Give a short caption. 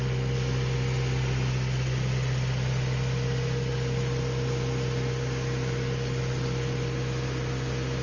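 Farm tractor engine running at a steady, constant speed while working a rear-mounted fertilizer spreader, a continuous even drone.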